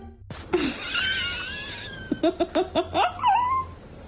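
A high wavering cry, then a quick run of high-pitched laughter, about five ha's in a row, ending in a short squeal.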